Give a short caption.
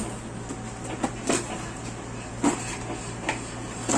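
Scissor tips scratching and picking at packing tape on a cardboard box.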